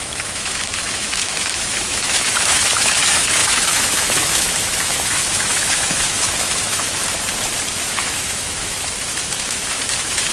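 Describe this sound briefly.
Freezing rain falling on dry leaf litter and ice-coated branches.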